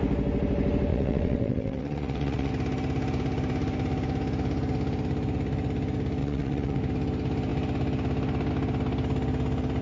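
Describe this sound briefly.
Engine of a wooden passenger boat running steadily while under way.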